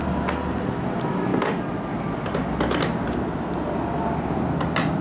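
Light clicks and taps of small screws and a screwdriver against a laptop's plastic underside, about eight scattered clicks over a steady hiss.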